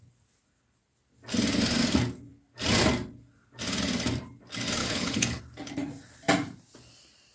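Jack industrial lockstitch sewing machine stitching in several short bursts, stopping and starting again between them.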